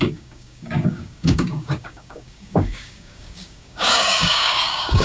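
A few soft knocks and bumps as people move about, then about a second of loud rustling near the end, closing with a thump.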